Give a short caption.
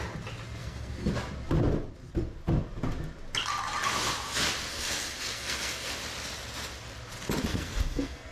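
A cardboard water heater box being cut on an angle and handled: scattered knocks and thumps of the box being moved.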